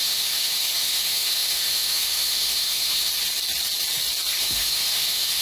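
Flour-dredged cube steak frying in hot vegetable oil in a skillet: a steady, even sizzle, with a couple of faint soft knocks about three and a half to four and a half seconds in.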